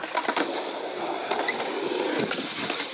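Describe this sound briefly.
Skateboard wheels rolling over concrete, with sharp clacks of the board striking and landing at intervals.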